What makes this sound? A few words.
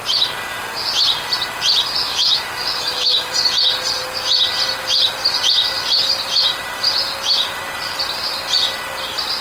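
bird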